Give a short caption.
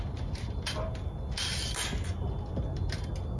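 Plastic zip ties being pulled tight: short ratcheting rasps.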